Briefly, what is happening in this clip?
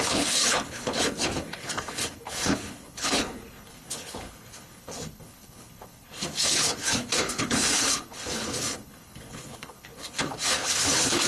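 A hard drive being slid back and forth in the steel drive bay of a computer case: metal scraping and rubbing on metal in irregular stretches, with knocks and clicks as it seats against the rails.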